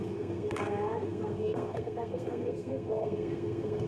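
Brief bits of a woman's speech over a steady hum, with one sharp knock a little under two seconds in.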